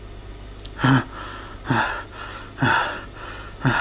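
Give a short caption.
A man gasping for breath.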